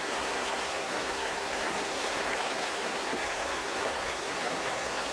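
Shallow mountain river running over a stony bed: a steady rush of flowing water with small splashes.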